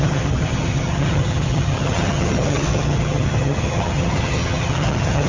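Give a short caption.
An intermodal freight train's double-stack container cars and trailer-carrying flatcars roll past close by, their steel wheels on the rails making a steady, loud rumble.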